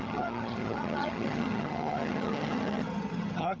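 Dune buggy (side-by-side UTV) engine running steadily while riding, with faint voices over it; about three seconds in the engine note drops lower in pitch.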